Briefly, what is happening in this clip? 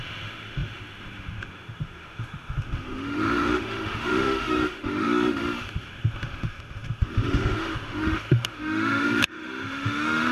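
Mini quad's small engine close to the microphone, revving up and down as it is ridden along a bumpy trail.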